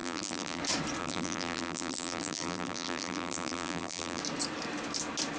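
A pointed metal tool scraping and clicking against a ceiling fan's stator as the copper windings are pried up out of its inner slots. The clicks are light and irregular, with one sharper click about three and a half seconds in.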